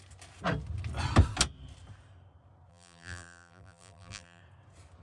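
Van passenger seat being unlocked and turned on its swivel base: a burst of metal clunks and rattles lasting about a second, then a fainter squeak and a single click a few seconds later.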